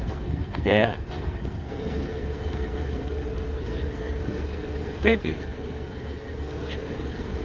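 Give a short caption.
Steady low rumble of machinery around a parked turboprop airliner on the apron, with wind on the microphone.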